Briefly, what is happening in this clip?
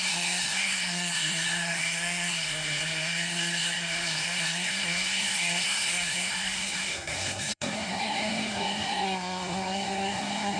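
Chainsaw running and cutting into a wooden log, its engine note rising and falling as the throttle is worked through the cut.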